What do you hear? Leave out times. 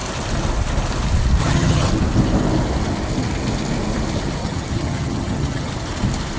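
Heavy rain falling steadily.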